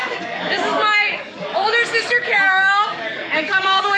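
Several voices talking over one another close by, with more chatter behind, and one voice held a little longer about two and a half seconds in.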